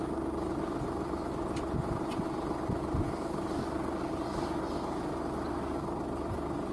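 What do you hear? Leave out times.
Fendt 724 Vario tractor's six-cylinder diesel engine running steadily under ploughing load, pulling a five-furrow reversible plough through the soil.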